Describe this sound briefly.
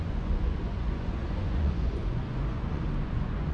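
Heavy rain on a busy city street: a steady hiss of falling rain with a low traffic rumble underneath.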